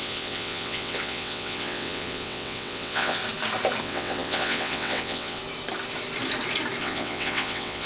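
Diet Coke being poured from measuring cups into plastic soda bottles: a steady pour of fizzy liquid, with scattered small crackles from about three seconds in.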